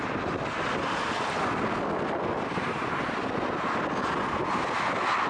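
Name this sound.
steam train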